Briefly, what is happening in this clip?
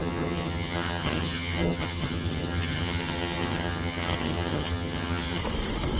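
Mountain bike descending a dirt singletrack at speed: tyres rolling over the dirt with frequent small rattles and knocks from the bike, under wind rushing over the camera microphone.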